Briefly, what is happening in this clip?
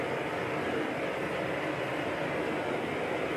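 Gas blowtorch flame burning with a loud, steady hiss as it chars a carved wooden bullroarer.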